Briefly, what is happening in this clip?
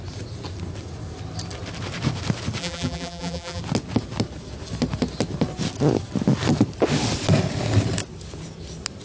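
Kittens' paws and claws scratching and pattering on a hard floor.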